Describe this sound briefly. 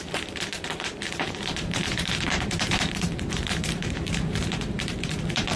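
Wood fire of burning logs crackling, with dense, irregular snaps and pops, a few of them louder than the rest.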